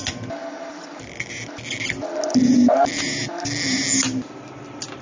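Small handling sounds of hands-on phone repair work: a few sharp clicks and brief high swishing or scraping sounds, separated by quiet stretches.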